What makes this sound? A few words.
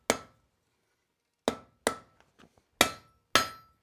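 hammer on anvil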